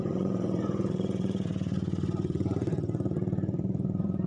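Motorcycle engine running close by as the bike rides past, a steady, fast-pulsing note that swells slightly about halfway through.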